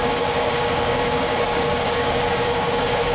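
Steady background hiss with a constant faint hum, the room and microphone noise of a voice recording, with two faint ticks a little after halfway.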